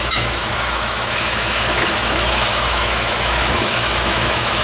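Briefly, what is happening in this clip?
Chicken, onions, green onion tops and parsley sizzling in a hot metal pot while being stirred with a metal meat fork. A steady frying hiss, with a few sharp clicks.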